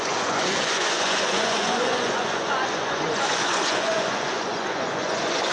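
Wainganga River floodwater rushing across a submerged road, small waves washing over it. The rush swells twice, about a second in and again around three and a half seconds in.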